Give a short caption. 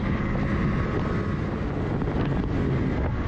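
Ski-Doo snowmobile engine running under way.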